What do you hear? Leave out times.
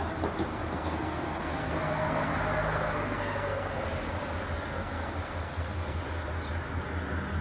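Steady road traffic noise over a low hum, swelling briefly as a vehicle passes, with a few faint bird chirps.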